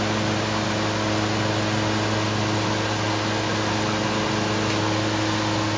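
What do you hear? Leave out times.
Steady electrical hum over a faint even hiss, unchanging throughout.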